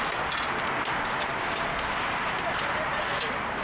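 Steady outdoor background noise with a few sharp clicks scattered through it, spaced roughly every half second to a second.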